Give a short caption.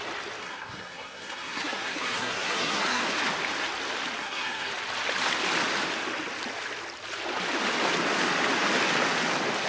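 Bow wave of a tall sailing ship under sail at about 4 knots, heard from the bowsprit.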